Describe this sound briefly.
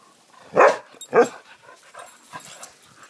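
Two dogs, a wolf-like dog and a white pit bull, wrestling and mouthing each other, with soft scuffling throughout.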